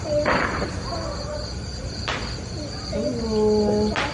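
Crickets trilling steadily as a high, unbroken background tone. A person's voice is heard briefly near the start and again about three seconds in, with a few light clicks near the end.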